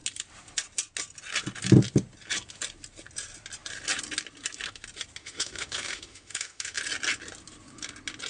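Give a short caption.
Flat steel recoil spring of a grass trimmer's pull starter being wound by hand into the starter housing: a continuous irregular run of metallic clicking, scraping and rattling as the coils rub and slip against each other.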